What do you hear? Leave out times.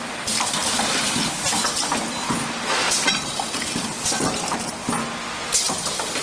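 Aluminium Nespresso-type coffee capsule filling and sealing machine running: a steady mechanical clatter.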